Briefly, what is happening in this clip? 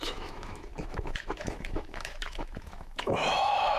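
Close-miked wet tearing, squishing and cracking as hands pull apart a braised lamb's head in chili-oil sauce, mixed with chewing and lip-smacking mouth sounds.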